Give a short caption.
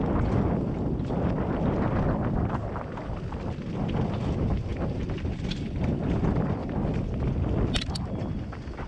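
Mountain bike ridden fast down a rocky trail, heard from a helmet camera: steady wind rush on the microphone over the tyres rolling across rock and loose stones, with scattered sharp knocks and rattles from the bike taking the hits.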